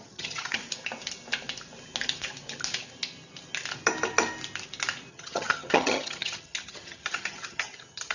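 Mustard seeds popping and crackling in hot oil with urad dal in a non-stick kadai, as a spoon stirs and scrapes against the pan. This is the tempering stage, with the oil hot enough for the mustard to splutter. There is a louder stretch of hiss near the end.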